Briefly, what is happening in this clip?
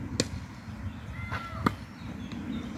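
Tennis balls being hit with rackets and bouncing on a hard court during a rally.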